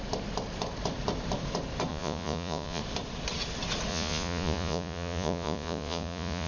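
Long metal ladle knocking and scraping against a black karahi wok as the chicken karahi is stirred, about four clinks a second at first, then more irregular, stopping about six seconds in. A steady low hum runs underneath.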